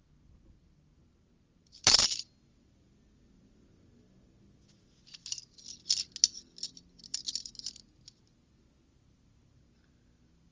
Sound effects > Other
Drop handcuffs in a carpet and manipulation with variations. Comica VM30 microphone and Zoom H6 Essential recorder.